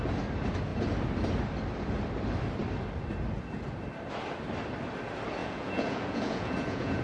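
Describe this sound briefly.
Autorack freight cars rolling past: the steady rumble and rattle of steel wheels on the rails, with repeated clickety-clack as the wheels pass over the track.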